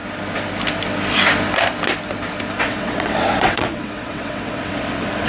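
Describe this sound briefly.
Scattered sharp clicks and knocks, about nine in all, from a screwdriver and the stock of a Hatsan Gladius PCP air rifle being handled while the stock screws are undone.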